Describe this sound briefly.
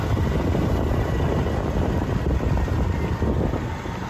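A motorcycle engine running while riding, with wind rushing over the microphone: a loud, steady rumble.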